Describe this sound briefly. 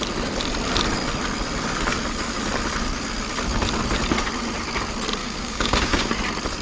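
2021 Giant Reign Advanced Pro 29 full-suspension mountain bike riding down a dry dirt and rock trail: a steady rush of tyre and wind noise, broken by frequent small knocks and rattles as the bike rolls over rocks, heard through a chest-mounted action camera.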